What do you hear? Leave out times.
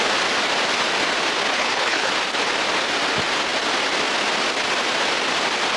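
Cockpit radio and tape audio.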